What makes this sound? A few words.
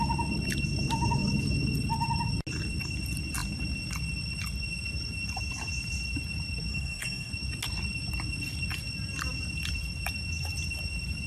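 bird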